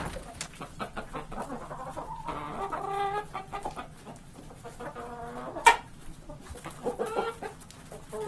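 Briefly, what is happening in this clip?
Domestic hens clucking in several short runs while they feed, with many quick sharp taps of beaks pecking at a feed bowl.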